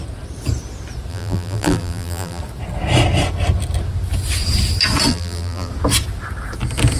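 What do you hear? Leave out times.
Hobby knife cutting and scraping through old wood veneer and its substrate layer on a radio cabinet. It makes irregular scratching strokes broken by sharp clicks as the blade bites and the pieces come away.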